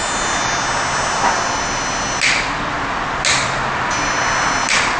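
Three sharp, short clicks over quiet room tone, the first a little under halfway in and the last near the end. A faint, steady high whine comes and goes between them.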